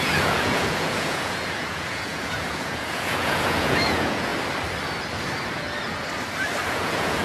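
Sea surf washing onto a shore, the noise of the waves swelling and easing every few seconds, with a few faint, short bird calls above it.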